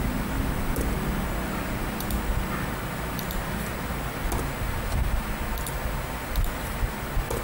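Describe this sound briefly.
Scattered light clicks from a computer mouse and keyboard during document editing, a dozen or so at irregular intervals, over faint low room noise.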